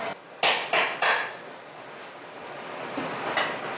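Three sharp knocks in quick succession about a second in, then a fainter one near the end: hard kitchen utensils or cookware knocking against a pot or counter.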